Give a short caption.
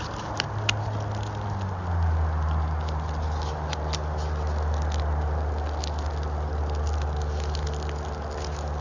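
Newly lit kindling fire, paper and thin dry twigs burning with scattered sharp crackles and pops.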